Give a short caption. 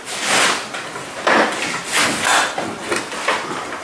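Irregular clicks, knocks and rattles of hand tools and engine parts being handled in a car's engine bay, loosening fittings to take the engine out.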